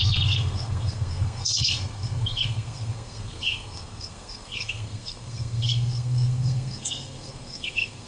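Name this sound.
birds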